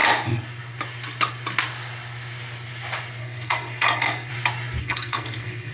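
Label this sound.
clattering objects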